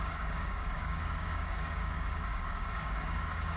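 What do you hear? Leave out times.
PRO4 short course race truck's engine idling steadily, heard close up from the truck itself.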